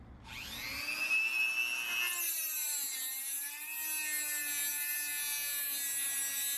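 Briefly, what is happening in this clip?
Rotary tool with a small abrasive cut-off wheel grinding through a steel bolt on a steering column lock.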